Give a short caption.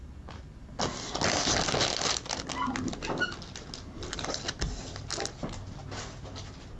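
Off-camera rustling and crinkling in short bursts, like plastic packaging or paper being handled, with a few sharp clicks.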